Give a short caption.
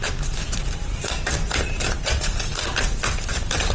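A deck of tarot cards being shuffled by hand: a quick, irregular run of light clicks as the cards slide and riffle against each other.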